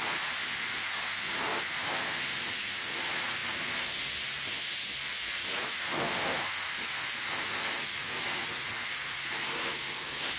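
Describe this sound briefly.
Pressure-washer lance jet blasting grooved timber decking boards: a steady hiss of high-pressure spray stripping grime off the wood.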